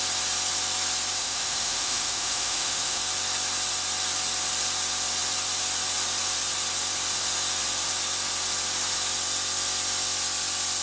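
Compressed air hissing loudly and steadily from a nozzle aimed at a pin-tumbler euro cylinder lock, where the air blast puts turning tension on the plug while the pins are picked.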